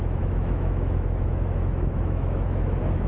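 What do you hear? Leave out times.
Boat engine running with a steady low drone, mixed with wind noise on the microphone.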